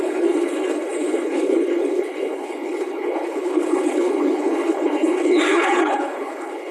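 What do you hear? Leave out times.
Passenger coaches of the KA Mutiara Selatan rolling past close by, their wheels rumbling steadily on the rails.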